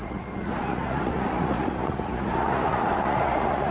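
Stadium crowd noise heard through a TV broadcast: a steady din that swells louder in the second half, with one sharp click about two seconds in.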